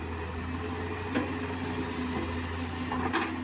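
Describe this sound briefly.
JCB tracked excavator's diesel engine running steadily under digging load.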